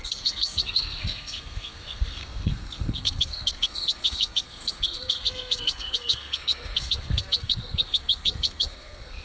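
Nightingale singing: runs of short, sharp, high notes repeated about five times a second, a brief run near the start and a long one through the middle. A lower, repeated cooing call joins in the second half, over a low wind rumble.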